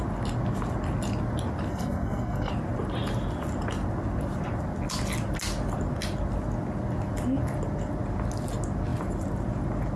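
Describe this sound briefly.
Close-miked chewing and biting: wet mouth clicks and smacks at an irregular pace.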